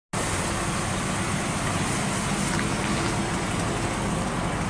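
Steady low hum of a car engine idling, under an even outdoor hiss, with a couple of faint clicks about three seconds in.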